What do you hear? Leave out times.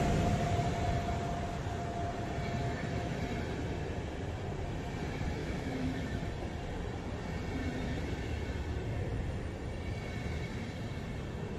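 Passenger coaches of a PKP Intercity train rolling past on the station track: a steady rumble of wheels on rail.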